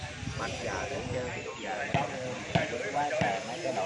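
A volleyball bounced on the hard-packed dirt court three times, about two-thirds of a second apart, over the chatter of people around the court.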